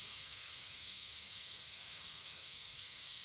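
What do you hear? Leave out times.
A woman exhaling one long, steady 'sss' hiss through her teeth, the Metal element's sound in a Do-In forward-bend stretch.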